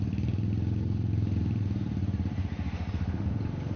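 Diesel truck engine idling with an even, rapid pulse.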